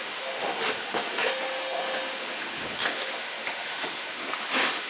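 Plastic packaging rustling and crinkling as parts are unpacked by hand, with a few sharp clicks and knocks, the loudest about one and a half seconds in and near the end.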